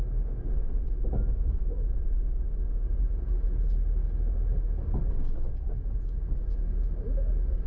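Jeep engine running at low, crawling speed with a steady low rumble, heard from inside the cab as it creeps down a rocky off-road trail.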